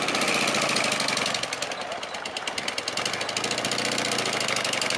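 Engine of a WWII-style military sidecar motorcycle running at low speed, a fast, even chugging of firing pulses. It eases off about two seconds in and picks up again about a second later.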